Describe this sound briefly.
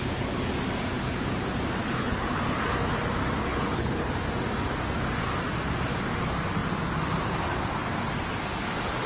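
Jet airliner engines running.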